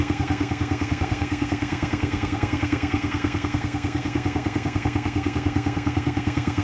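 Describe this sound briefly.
Suzuki Raider R150's single-cylinder four-stroke engine idling steadily through an exhaust with its catalytic converter removed, giving an even, unrevved putter.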